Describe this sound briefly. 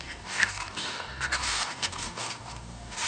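Hands rubbing and pressing cardstock against a small paper box.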